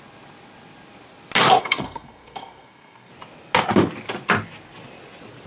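A Nerf blaster fires a foam dart with a sharp snap, and paper cups are knocked over with a light clatter about one and a half seconds in. About two seconds later comes a second, weaker cluster of plastic clicks and knocks.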